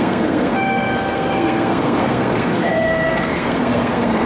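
Shinkansen bullet train moving alongside a station platform: a loud, steady rushing rumble, with a brief whine about a second in and another about three seconds in.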